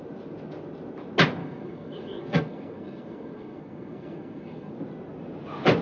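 Car doors shutting three times: two about a second apart, the third some three seconds later, over steady low background noise.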